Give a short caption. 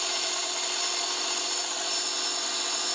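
Vertical band saw running and cutting through a hardwood block, which the owner thinks is walnut.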